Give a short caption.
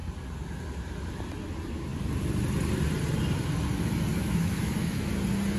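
Street traffic: motorcycle and car engines running.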